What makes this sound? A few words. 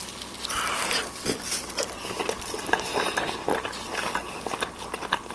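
chewing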